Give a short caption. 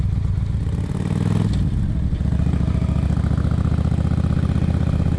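Yamaha XVS1300CU Stryker's V-twin engine running under way, heard from the rider's seat.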